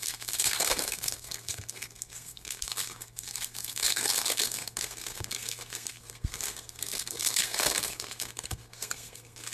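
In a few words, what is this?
foil wrapper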